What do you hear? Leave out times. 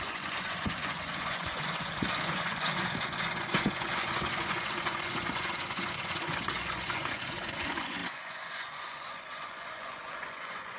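Small Mamod live-steam engines running, with a rapid, even clatter of exhaust beats from the oscillating cylinders.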